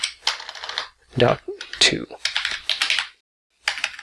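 Computer keyboard being typed on: a run of separate key clicks at an irregular pace, with the last key pressed near the end.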